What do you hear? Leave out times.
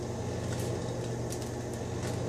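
A steady low mechanical hum with a slow, even pulse, under light crinkling and clicking of parchment paper as its edge is folded and pressed shut by hand.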